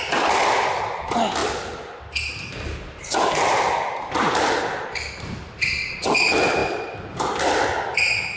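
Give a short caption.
A squash rally: the ball cracks off the rackets and thuds against the court walls again and again, echoing in the enclosed court, with short high squeaks from the players' shoes on the floor.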